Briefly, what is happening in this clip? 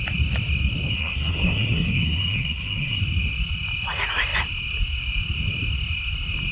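Night insects trilling steadily at one high pitch, over wind rumbling on the microphone.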